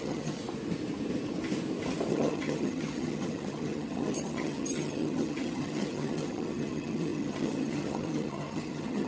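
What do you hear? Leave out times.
Indian Railways passenger coaches passing at high speed: a steady rumble and clatter of wheels over the rails.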